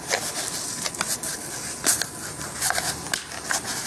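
Plastic paint pad being pressed into its plastic handle and worked under the retaining tabs: a string of sharp, irregular plastic clicks and taps, the loudest about three seconds in.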